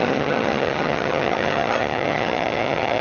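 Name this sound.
train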